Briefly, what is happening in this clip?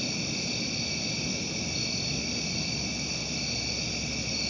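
Night-time outdoor ambience: a steady chorus of insects trilling in a few high pitches over a low, even rumble.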